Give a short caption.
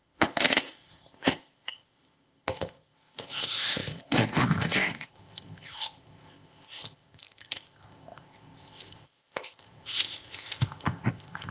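Close-miked food-preparation sounds: short taps and clinks of utensils and containers, and stretches of stirring or mashing.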